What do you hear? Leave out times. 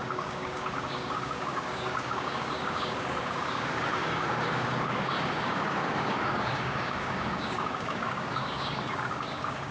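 Birds chirping briefly and often over a steady background noise.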